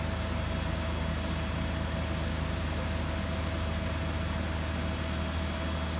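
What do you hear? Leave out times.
Cargo loader's engine running with a steady, deep drone as its scissor lift raises an AKE container to the aircraft's cargo hold, with steady high-pitched whine tones over it.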